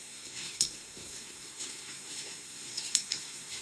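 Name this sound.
split ring pliers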